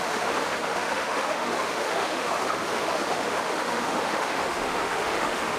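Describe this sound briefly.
Flowing river water rushing steadily, a continuous even wash.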